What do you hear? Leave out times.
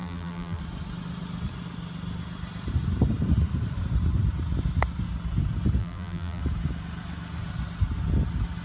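Mitsubishi Minicab kei truck's small engine idling steadily, with irregular low rumbles over it.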